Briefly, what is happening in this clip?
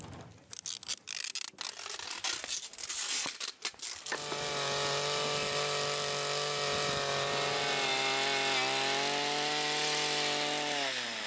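Irregular rustling and rubbing from hands handling charges and their wrapping.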